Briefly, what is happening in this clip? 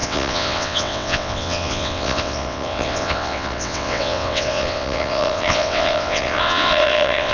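Football players shouting and calling to each other across the pitch, with scattered sharp thuds of the ball being kicked and bouncing on the hard court surface.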